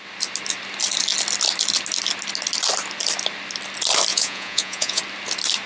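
Foil trading-card pack wrapper crinkling and tearing as gloved hands rip it open and pull out the cards. The crackling is irregular, with one sharper crack a little past three and a half seconds in.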